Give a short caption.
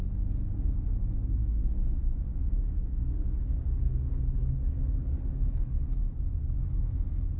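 Low, steady rumble of a car being driven slowly, the road and engine noise heard from the moving car.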